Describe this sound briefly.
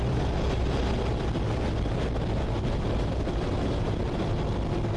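BMW R1200GS boxer-twin motorcycle running steadily at road speed, a constant low engine drone under loud, even rushing noise.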